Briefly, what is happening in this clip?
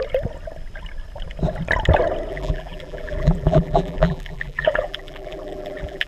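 Muffled underwater sound picked up through a GoPro Hero 3's waterproof housing while snorkeling: water sloshing and gurgling around the camera.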